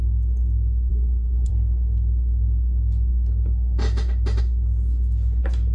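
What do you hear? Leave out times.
Electric precision screwdriver briefly whirring as it backs out small screws from a Samsung Galaxy Note 9's internal panel.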